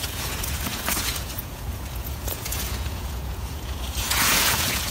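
Grapevine leaves rustling as a hand pushes them aside, with faint scattered clicks; a louder rustle comes about four and a half seconds in.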